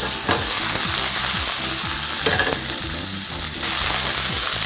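Fresh scallops searing in hot oil in a pan over high heat: a steady sizzle. A few short clicks come from tongs turning the scallops, about half a second and two and a half seconds in.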